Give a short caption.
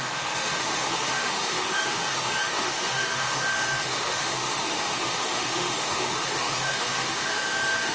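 Handheld hair dryer running steadily, with a thin high whine in its airflow noise, blowing a wet chicken's feathers dry.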